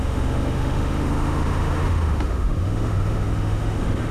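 Moto Guzzi V85 TT's air-cooled transverse V-twin pulling in a low gear. The revs climb for about two seconds, dip sharply on a clutch-in upshift, then pull on steadily. Wind noise rushes underneath.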